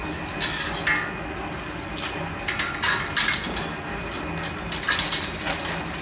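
Metallic clinks and clanks as a steel strip coil is handled and fitted onto a manual decoiler's shaft and frame: a handful of separate knocks, the loudest pair about three seconds in.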